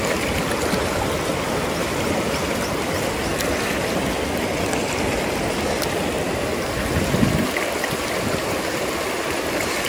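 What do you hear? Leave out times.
Steady rush of river water flowing, with a few brief low bumps.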